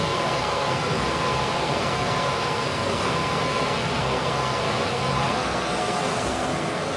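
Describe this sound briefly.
Electric overhead hoist running steadily as it lowers a suspended race car, a hum with a couple of steady whining tones.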